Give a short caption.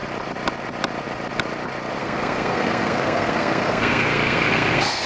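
Corded DeWalt electric drill boring a long bit down into a wooden railroad tie, its motor running under load as the bit chews through the wood.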